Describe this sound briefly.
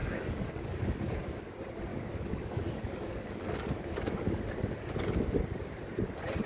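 Wind buffeting the microphone on the open top deck of a moving double-decker tour bus, over the bus's steady low rumble.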